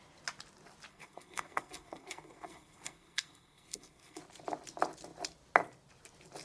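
Stone pestle grinding and knocking in a volcanic-stone molcajete, crushing tomatoes into a chunky chile salsa: irregular scrapes and taps, a few a second, with one sharper knock about five and a half seconds in.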